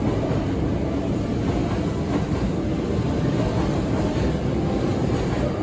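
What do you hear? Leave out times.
Hankyu commuter train pulling out along the platform, its wheels and motors running steadily on the rails.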